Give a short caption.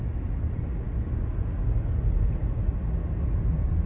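Car interior road noise while driving: a steady low rumble of tyres and engine.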